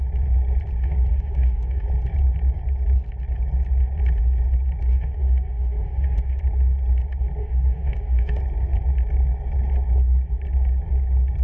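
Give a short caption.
Fat bike riding over packed snow, heard through a bike-mounted action camera: a loud, steady low rumble with scattered faint ticks.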